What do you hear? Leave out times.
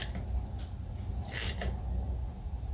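Ratchet wrench tightening the forcing screw of a camshaft gear puller on a DT466E engine's cam gear.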